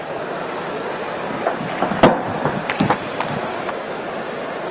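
Table tennis ball clicking off bats and table: a handful of sharp, irregularly spaced knocks between about two and four seconds in, the loudest a little after two seconds, over a steady arena background hum.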